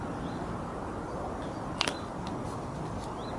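Outdoor hilltop background: a steady low hiss of wind and distant city, with a few faint short high chirps and a single sharp click about two seconds in.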